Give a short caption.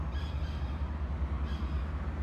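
Outdoor ambience dominated by a steady low rumble of road traffic.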